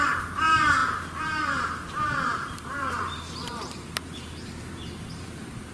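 A crow cawing: a run of about six evenly spaced caws that fade out about three and a half seconds in. A single sharp click follows, then faint high chirps over a low steady hum.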